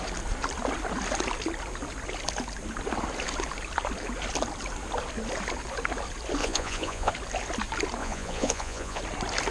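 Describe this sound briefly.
Kayak paddle strokes.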